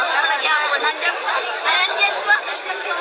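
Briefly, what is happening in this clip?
Several people talking at once in overlapping chatter, with no single voice standing out. The sound is thin, with almost nothing in the low range.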